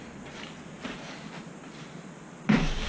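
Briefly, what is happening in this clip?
Feet landing hard on rubber floor mats after jumping donkey kicks.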